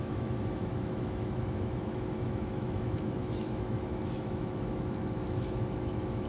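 Steady low hum with several constant tones running under the whole stretch. A few faint light clicks come from the middle on, as steel pliers and thin safety-pin wire are handled.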